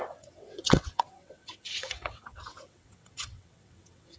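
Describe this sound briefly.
Paper pages of a book being turned and loose papers handled at a desk.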